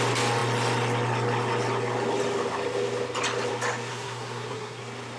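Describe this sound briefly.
Genie Genius TracDrive GG-1950 garage door opener running, its motor driving the plastic drive tape to lower the sectional door, a steady hum with a few light clicks and rattles.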